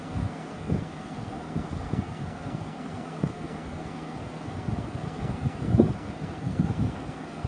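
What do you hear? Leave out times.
A steady low hum of room noise, with irregular soft low bumps and rubbing as a colour pencil is worked over a drawing book held by hand.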